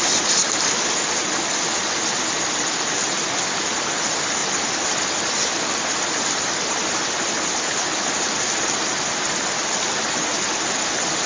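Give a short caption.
Shallow mountain river running over rocks, a steady hiss of flowing water.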